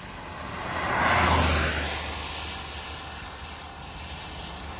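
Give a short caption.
Steady road noise from inside a moving car on wet asphalt.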